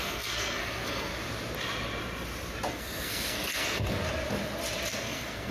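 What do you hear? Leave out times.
Hockey game play echoing in a large rink: irregular knocks and thuds of sticks and puck against boards, about eight in all.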